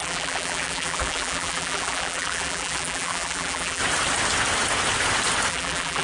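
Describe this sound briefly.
Steady rain falling on a road and pavement, an even hiss with scattered drip ticks.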